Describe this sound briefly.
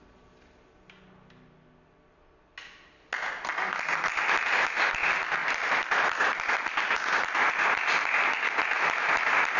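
The last grand piano chord dies away.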